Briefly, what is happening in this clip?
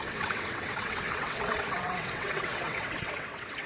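Water trickling and splashing down a small artificial rock waterfall on a garden railway layout.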